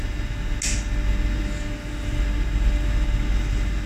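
A single short, sharp plastic click about a second in from the red flow switch of a BD Floswitch arterial cannula being worked, closing the valve, over a faint low room hum.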